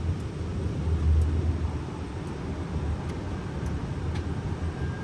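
Steady flight-deck noise of an Airbus A320 on approach: a low rumble of airflow and engines. A faint steady high tone comes in after about four seconds.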